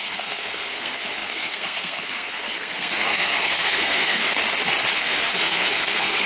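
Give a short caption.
Mountain stream running over shallow rock cascades: a steady rush of water.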